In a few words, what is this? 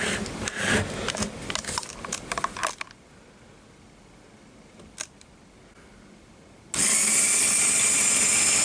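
toy motor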